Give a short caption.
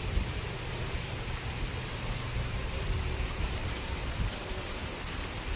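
Heavy rain falling steadily, an even hiss with a few sharper drop ticks here and there.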